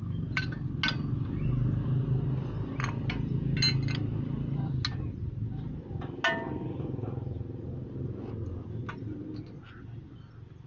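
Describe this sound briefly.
Irregular metallic clinks and knocks as a brake caliper and spanners are handled while the caliper is refitted over the brake disc, with a few louder clanks among them.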